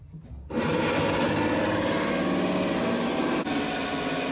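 Cordless drill boring a hole through melamine-faced formwork board: after a brief pause it starts under load about half a second in and runs steadily, the motor's whine under the noise of the bit cutting through the board.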